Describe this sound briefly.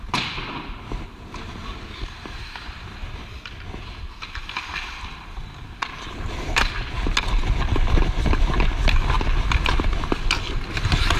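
Ice hockey skate blades scraping and carving on the ice as a skater strides, with a handful of sharp clacks of a hockey stick and puck scattered through. Low rumble from wind and movement on a body-worn camera microphone comes and goes, strongest in two stretches.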